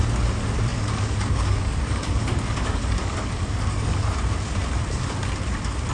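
Steady rain falling: an even hiss with faint scattered drop ticks, over a low rumble.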